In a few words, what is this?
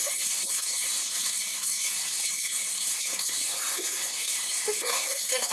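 cat and dogs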